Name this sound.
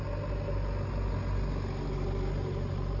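diesel engine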